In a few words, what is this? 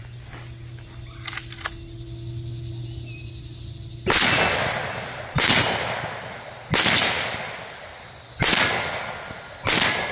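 gunshot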